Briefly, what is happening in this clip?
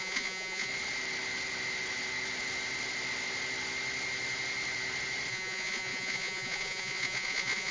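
RC flying wing's motor and propeller running at a steady speed, picked up by a camera on board: a constant high whine over a broad hiss of rushing air, unchanged through the turns.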